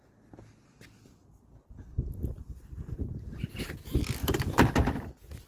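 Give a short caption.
A pickup's tailgate and bed cover being handled.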